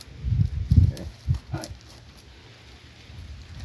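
A few clicks and knocks of stiff wooden basket stakes being bent and worked into the rim of a woven basket, mostly in the first two seconds, over a low rumble.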